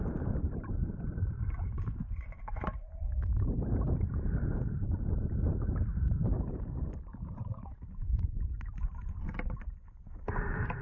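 Moving river water heard on a camera's microphone while diving: a steady low churning rumble with scattered sharp clicks and knocks.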